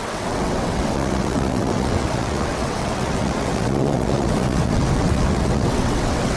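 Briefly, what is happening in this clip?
Rain falling steadily.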